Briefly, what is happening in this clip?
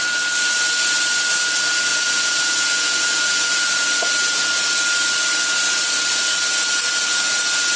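Hand hammer striking the steel of a lawnmower blade on an anvil while forging it.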